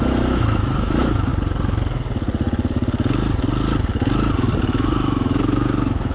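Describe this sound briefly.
KTM dual-sport dirt bike engine being ridden on a trail, its pitch repeatedly rising and falling as the throttle opens and closes.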